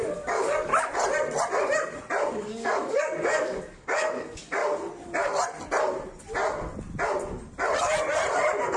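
Dog barking and yelping excitedly, short calls coming a few times a second with hardly a pause.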